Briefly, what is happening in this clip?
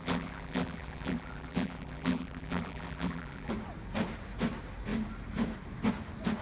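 GWR Castle class 4-6-0 steam locomotive 5043 Earl of Mount Edgcumbe pulling away with its train.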